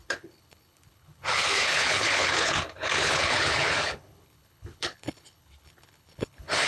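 00 gauge model railway wagon pushed back and forth over a Peco Bullhead point during a roll test: three spells of rolling noise about a second long each, the last starting near the end, with two sharp clicks in between.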